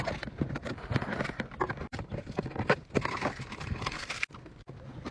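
Hands rummaging through clutter in a car's center console and cupholders: a busy string of light clicks, knocks and rustles as cans, a lighter and other small items are picked out.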